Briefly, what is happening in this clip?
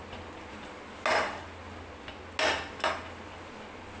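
A steel spoon clanking and scraping against a metal cooking pot as cooked rice is turned and mixed into chicken biryani masala. The sound comes in short clusters of knocks and scrapes, with quiet gaps between them.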